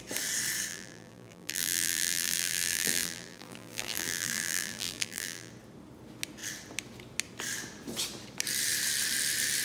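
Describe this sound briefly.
Small electric motor of a remote-control toy cockroach running in several stop-start bursts as it is driven, with short clicks in the gaps.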